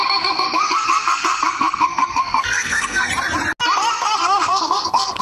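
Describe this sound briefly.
A baby laughing hard: long runs of quick, pitched giggles, one after another with no break.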